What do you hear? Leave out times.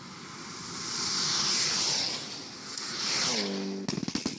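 A car approaching and passing at speed: the sound swells.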